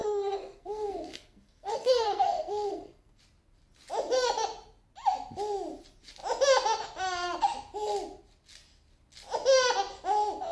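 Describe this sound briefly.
Baby laughing: about seven bouts of high-pitched laughter with brief pauses between them.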